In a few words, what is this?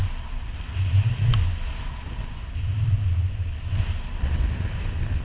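skiing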